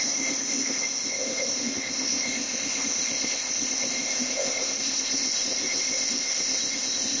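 Steady high-pitched hiss with a faint low hum under it, briefly dipping about five seconds in.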